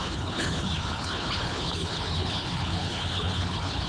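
Steady outdoor ambience: faint, continuous chirping of small birds over a low rumble, with no loud calls.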